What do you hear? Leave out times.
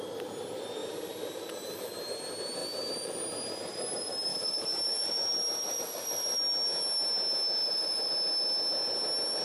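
Model turboprop turbine of an RC scale Pilatus PC-21 spooling up and running.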